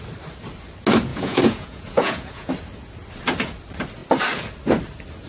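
A sharp click right at the start, then a string of short, irregular rustles and soft bumps of bedding and pillows being moved about as someone gets out of bed and pulls the duvet over.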